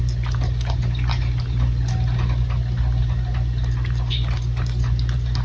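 Cat eating soft food from a dish: faint, irregular wet chewing and licking clicks over a low steady hum.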